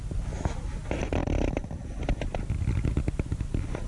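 Handling noise from a camera held close to a wheel: an uneven low rumble with scattered clicks and rustles.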